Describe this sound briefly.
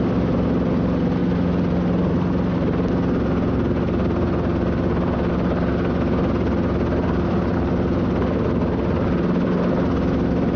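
Robinson R22 Beta II helicopter's four-cylinder piston engine and main rotor running steadily in a hover, heard inside the cockpit as a constant low drone with a steady hum.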